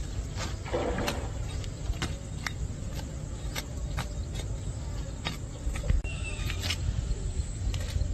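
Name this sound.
outdoor ambience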